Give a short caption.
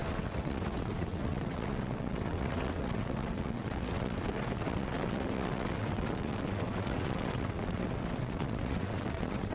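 3DR Solo quadcopter's electric motors and propellers running in flight, a steady loud hum heard from the onboard camera, with wind rushing over the microphone.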